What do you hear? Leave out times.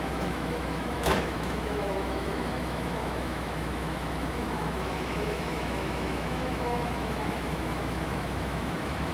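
Diesel engine of a KiHa 147 railcar idling steadily while the train stands at the platform.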